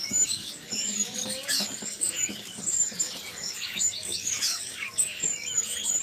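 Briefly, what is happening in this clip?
Many caged songbirds chirping and calling at once: a loud, dense, high-pitched chatter, with one very high, short chip repeated over and over through it.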